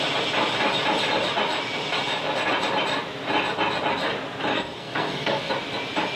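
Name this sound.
welding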